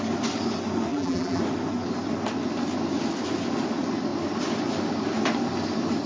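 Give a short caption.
Soft-serve ice cream machine running as a cone is filled.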